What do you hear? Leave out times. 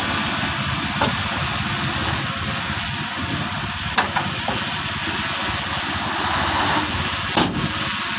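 Small crawler bulldozer's diesel engine running under a steady hiss as it pushes dirt, with a few sharp clanks along the way.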